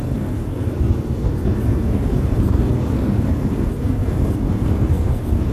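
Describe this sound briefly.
Steady low rumble of wind and surf on a beach, with short high bird calls.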